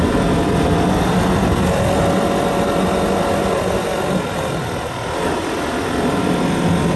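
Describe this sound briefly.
Motorbike engine running under way on a winding road, its note dipping and picking up again a few times with the throttle, over a steady rush of wind and road noise.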